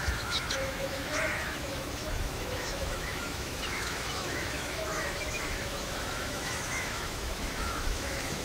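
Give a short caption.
Birds calling in a marsh: a scatter of short, irregular calls and a few sharp high chirps over a faint low rumble.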